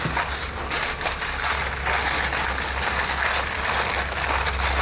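Aluminium foil crinkling in irregular light crackles as hands fold and press it around the rib bones of a rack of lamb, over a low steady hum.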